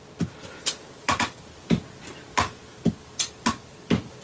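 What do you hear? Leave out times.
Clear acrylic stamp block tapped repeatedly on an ink pad and pressed onto cardstock on the table.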